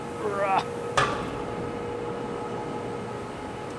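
Stainless-steel lauter tun's inspection hatch being opened: a single sharp metal clank about a second in, over a steady machinery hum.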